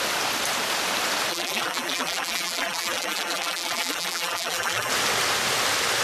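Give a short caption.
Small forest creek running over rocks and fallen logs, a steady rushing of water.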